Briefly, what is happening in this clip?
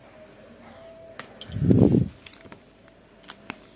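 Plastic pens clicking and tapping against each other as they are handled and laid down, a few light clicks scattered through.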